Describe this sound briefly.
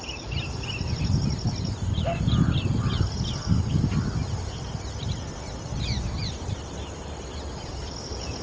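Outdoor ambience: birds chirping over and over and insects trilling in pulsed bursts, over a low rumbling noise that swells and fades several times.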